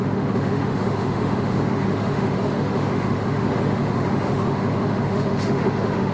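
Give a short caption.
An engine idling steadily, with a few brief high chirps over it.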